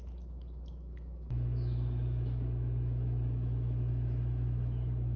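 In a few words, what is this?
pouring liquid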